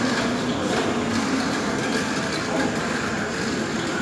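Tamiya Mini 4WD car running around its plastic track, a steady whirring rattle, over the even background noise of a large indoor hall.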